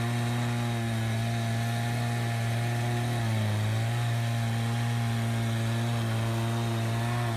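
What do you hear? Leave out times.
Stihl two-stroke chainsaw powerheads on a double-ended 87-inch mill bar, running at full throttle while ripping lengthwise through a large redwood log. The engine note sags briefly several times as the bar loads up in the cut.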